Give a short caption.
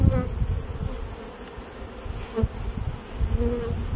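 Honeybees buzzing around an open hive box, a steady hum.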